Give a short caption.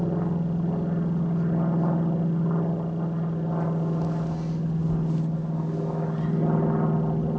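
A steady engine drone at an unchanging pitch. A few light knocks of wooden boards being shifted sound over it.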